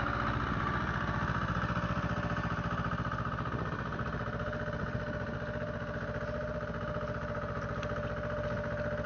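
Small tractor engine running steadily under load while pulling a plow through the soil, with an even, unbroken drone.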